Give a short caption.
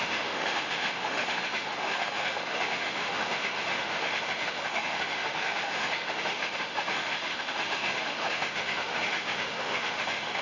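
Railway wagons of a train hauled by a VL10K electric locomotive rolling past on steel wheels: a steady, rapid clickety-clack of wheels over the rails with a hissing rush.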